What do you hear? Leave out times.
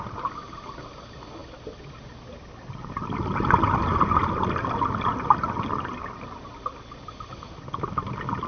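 A scuba diver breathing underwater through a regulator.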